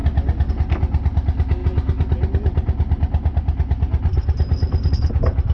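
The fishing boat's engine running steadily with an even, fast thumping of about six beats a second.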